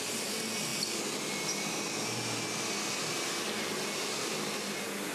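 Upright vacuum cleaner running steadily as it is pushed and pulled over carpet.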